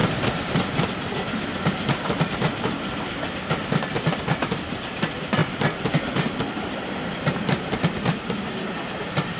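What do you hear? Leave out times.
Two GWR 4-6-0 steam locomotives double-heading, led by Hall class 6990 Witherslack Hall.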